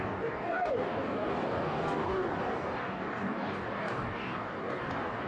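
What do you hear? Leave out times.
Overlapping, indistinct voices of spectators, coaches and players at a youth football game.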